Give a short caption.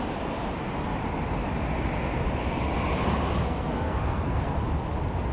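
Wind buffeting the microphone in a steady low rumble, with choppy sea waves washing against a seawall.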